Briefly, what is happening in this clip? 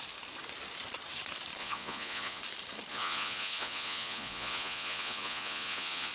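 Meat sizzling on a small tabletop gas grill, with scattered crackles and pops. Later a steady hiss cuts off abruptly, leaving the fainter crackle of a wood fire burning down to embers.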